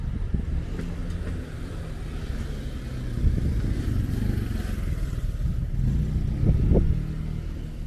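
A motor vehicle's engine running close by with a steady low hum, and a swell of road noise about three and a half to four and a half seconds in as it passes.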